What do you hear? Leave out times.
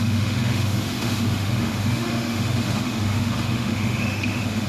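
A steady low mechanical hum under a wooden spatula stirring a chicken-and-greens filling in a wok.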